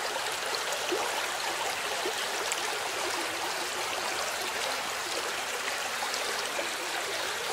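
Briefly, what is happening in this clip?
Running water of a stream, steady and even throughout, with small irregular splashing flickers.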